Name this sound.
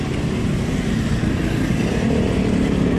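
traffic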